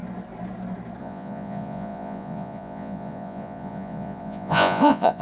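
A steady low machine hum that holds at one pitch, with a woman's voice starting near the end.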